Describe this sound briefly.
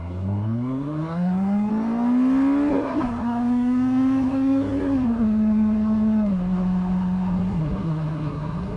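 Kawasaki Versys 1000 SE's 1,043 cc liquid-cooled inline-four accelerating at full throttle, heard from the rider's seat.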